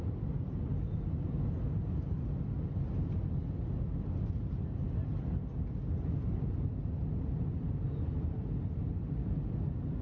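Steady cabin noise inside an Airbus A319 on descent: a low, even rumble of jet engines and airflow over the fuselage, holding level throughout.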